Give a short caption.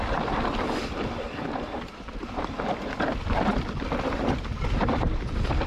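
Full-suspension mountain bike running fast down a dirt singletrack: wind rushing over the camera microphone and knobby tyres rumbling on the dirt, with frequent clattering and rattling from the bike over the bumps.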